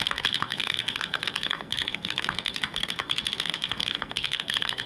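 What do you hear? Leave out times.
Fast, continuous typing on a GEONLAB F1-8K mechanical keyboard with an FR4 plate and GMK PULSE keycaps, its lubed linear 'Frankenstein' switches (Novelkeys Cream POM stems in Cherry black nylon housings, 58 g springs) bottoming out with each keystroke. The keystrokes run densely with a few short pauses.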